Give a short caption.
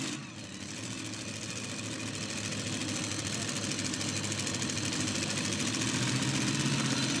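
Modified pulling tractor's supercharged engines running at full throttle under load, the pitch climbing and sagging as it drags the sled.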